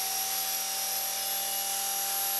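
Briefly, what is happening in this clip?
Blade 450 electric RC helicopter running with its main rotor spinning, a steady high motor-and-gear whine over the rotor's rush.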